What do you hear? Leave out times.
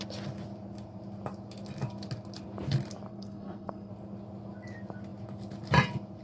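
Hands rubbing masala paste into whole sea bream in a stainless steel bowl: faint handling sounds with scattered clicks and taps as fingers and fish knock against the steel.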